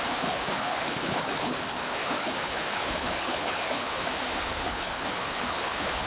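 Steady hiss of rain falling. A referee's whistle blows briefly near the end as the play is stopped.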